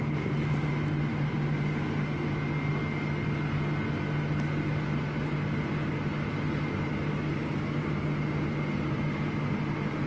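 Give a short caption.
Steady low mechanical hum with a thin, constant high tone above it, as from a motor or appliance running.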